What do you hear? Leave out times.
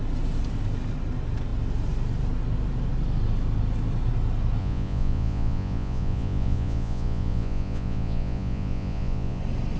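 An engine idling: a steady, low, even hum.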